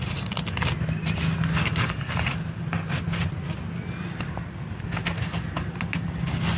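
Small scissors snipping through thin cardboard in short, scattered cuts, with two sharp snaps of the blades late on.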